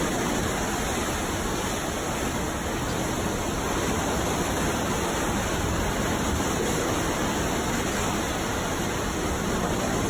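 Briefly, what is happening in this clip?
Ocean waves.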